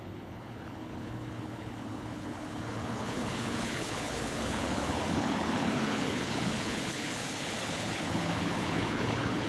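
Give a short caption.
Road traffic on a wet road.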